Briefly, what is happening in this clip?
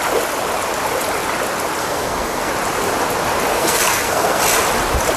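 A crowd of steelhead trout thrashing and splashing at the surface of a hatchery raceway in a feeding frenzy: a continuous churning splash.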